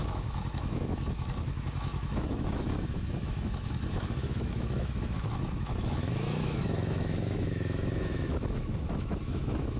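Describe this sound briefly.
Kawasaki Versys 650's parallel-twin engine running as the bike rides over a rough dirt and gravel track.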